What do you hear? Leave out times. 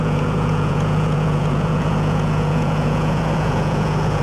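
Steady, loud low drone of a semi truck's diesel engine running as it moves past at parade pace.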